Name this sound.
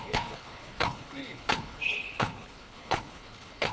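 paratha beating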